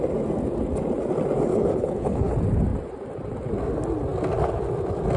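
Longboard wheels rolling over rough asphalt, a steady rumble that eases briefly about halfway through.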